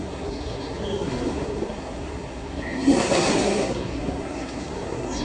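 A single audible breath, a breathy rush lasting just under a second, about three seconds in, taken while resting in child's pose.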